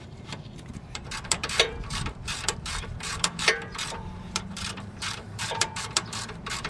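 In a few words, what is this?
hand tools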